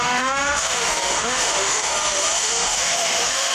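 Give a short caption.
Air die grinder with a cutoff wheel cutting into the plastic latch of a Dyson V8 battery.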